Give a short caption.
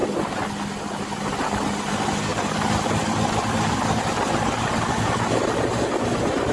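Steady engine hum and road noise of a vehicle driving at speed on an open road.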